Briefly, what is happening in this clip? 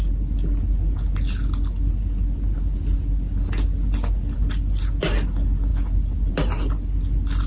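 Close-miked chewing and wet mouth sounds of someone eating chocolate Swiss roll cake, with a few sharp clicks.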